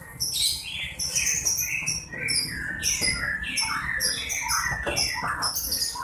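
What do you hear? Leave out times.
Birds chirping busily, many short falling chirps in quick runs, with the scrape of a wooden spatula stirring a thick paste in an aluminium wok underneath.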